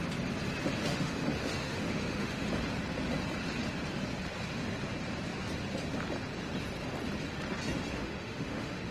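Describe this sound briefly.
Train of open-sided passenger cars rolling slowly past on the rails: a steady rumble with occasional clicks from the wheels, gradually getting quieter.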